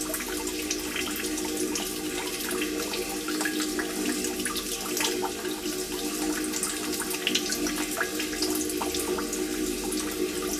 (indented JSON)
{
  "title": "Utena, Lithuania, inside rain well",
  "date": "2020-11-24 17:40:00",
  "description": "Rain/sewerage well in car parking. small microphones inside the well.",
  "latitude": "55.50",
  "longitude": "25.59",
  "altitude": "106",
  "timezone": "Europe/Vilnius"
}